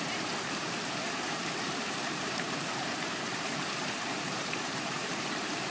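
Steady rush of a rocky stream flowing over and between stones.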